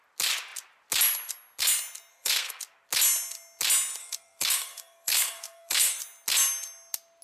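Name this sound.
rifle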